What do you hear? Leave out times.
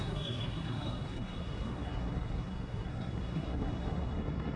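Motorcycle engine running as the bike picks up speed at low speed through town traffic, with road noise from the surrounding vehicles.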